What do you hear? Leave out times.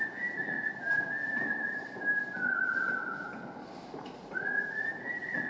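A person whistling a wandering tune, the pitch gliding up and down in short phrases.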